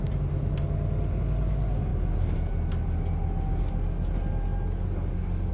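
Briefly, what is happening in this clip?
Scania articulated city bus under way, heard from inside the passenger cabin: a steady low engine and road rumble.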